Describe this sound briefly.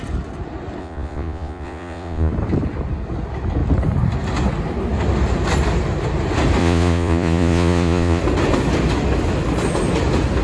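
Kawasaki R62 New York subway train running on elevated track, its steel wheels clattering over rail joints with brief high wheel squeals.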